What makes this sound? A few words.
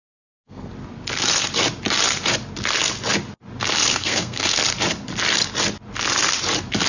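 slime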